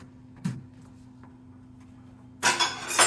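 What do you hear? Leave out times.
Dishes and cutlery clinking and clattering as a dishwasher is unloaded: a couple of light knocks.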